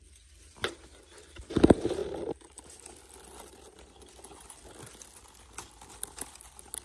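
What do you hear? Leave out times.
Dry grass and reed stems rustling and crackling as they are pushed aside by hand, in irregular bursts.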